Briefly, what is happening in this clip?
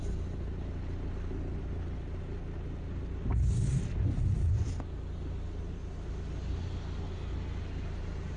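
Steady low rumble of a car heard from inside the cabin.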